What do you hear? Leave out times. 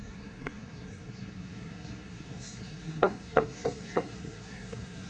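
Outdoor background ambience: a steady low rumble.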